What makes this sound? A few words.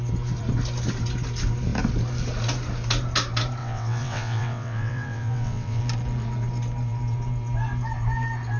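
rooster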